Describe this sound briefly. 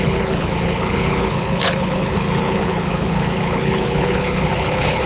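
Scattered clicks and knocks as the scooter's plastic-and-metal belt-drive cover is handled and fitted.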